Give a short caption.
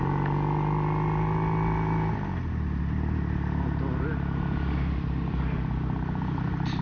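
Motorcycle engine running steadily while riding, heard from the bike itself.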